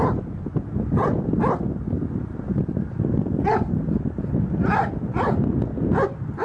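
A German shepherd-type dog barking repeatedly while straining at the end of a leash tied to a post, about eight sharp barks in irregular clusters with a short pause near the middle.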